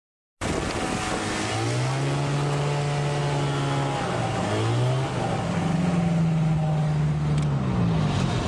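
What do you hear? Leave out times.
Small airplane's engine and propeller heard from inside the cabin while taxiing across snow after landing, running steadily over heavy wind and propeller noise.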